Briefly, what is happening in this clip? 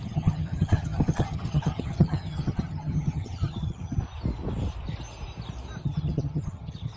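Hoofbeats of a ridden racehorse galloping on a dirt training track at a two-minute-lick training pace.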